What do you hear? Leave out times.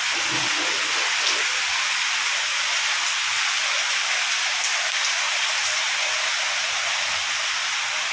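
Steady rain falling, an even hiss with a few faint ticks of drops.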